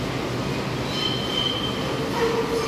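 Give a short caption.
R62A subway train running into an underground station: a steady rumble of steel wheels on the rails.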